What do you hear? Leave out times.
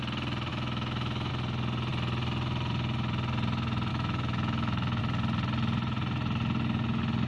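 Single-cylinder diesel engine of a two-wheel hand tractor with cage wheels, running steadily under load while plowing a flooded rice paddy.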